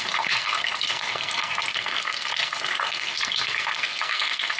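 An egg deep-frying in hot olive oil, the oil sizzling and crackling with many small pops as the white crisps into lacy brown edges, while a metal slotted skimmer stirs and lifts the egg in the pan.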